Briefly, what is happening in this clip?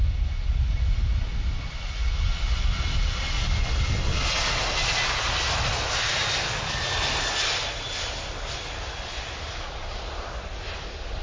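Boeing 737-900ER's twin CFM56-7B jet engines at takeoff thrust as the airliner rolls past and lifts off.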